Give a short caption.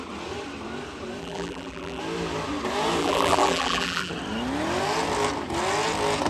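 A sedan's engine revving up and down again and again while the car drifts in circles, with its tyres skidding and squealing on wet pavement.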